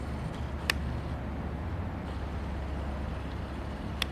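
Steady low background rumble with two sharp clicks, one about a second in and one near the end.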